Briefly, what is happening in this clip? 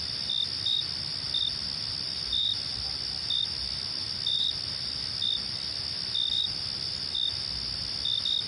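Crickets at night: a steady high-pitched insect trill.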